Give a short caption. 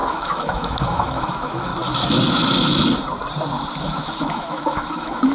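A scuba diver's regulator breathing underwater: four short hissing inhales, each answered by a longer bubbling rush of exhaled air, in a slow steady cycle.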